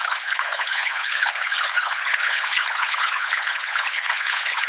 Overschiese Dorpsstraat, Rotterdam, Netherlands - Underwater recording. Windy day
Underwater recording using 2 hydrophones. Very windy day.